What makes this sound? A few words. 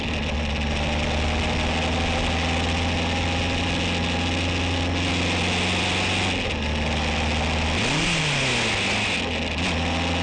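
motorcycle engine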